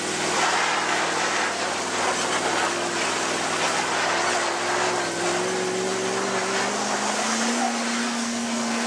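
Jeep Grand Cherokee ZJ's 5.2-litre V8 pulling hard under load up a steep dirt hill climb, its revs rising slowly from about halfway through and holding high near the end, over the rushing noise of tyres spraying loose dirt.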